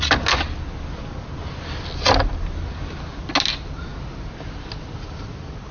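A few sharp clicks and knocks from hand work on vacuum hose fittings and tools in a car's engine bay: a quick cluster of three near the start, then single clicks at about two and a half and three and a half seconds, over a steady low rumble.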